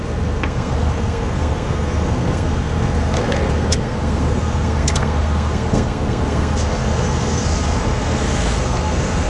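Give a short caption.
An engine running steadily close by with a deep, even hum.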